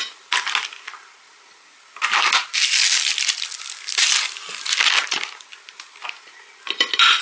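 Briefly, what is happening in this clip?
Food being dished out: a metal spoon scraping and clinking against a plastic takeaway tray and a ceramic plate, in irregular bursts with a few sharp clinks, along with the crinkling of plastic food bags being handled and squeezed out.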